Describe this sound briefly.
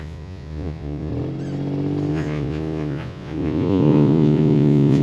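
Suzuki Carry kei truck's 660cc engine pulling along a muddy trail.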